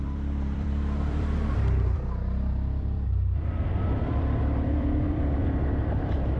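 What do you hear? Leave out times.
ODES 650 Pathcross ATV engine running while riding a rough dirt track.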